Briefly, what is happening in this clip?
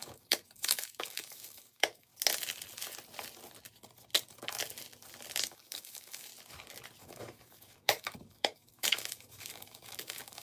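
Hands crushing fresh blocks of SPRI gym chalk: a quick, irregular run of dry crunches and crumbles. The playback is sped up.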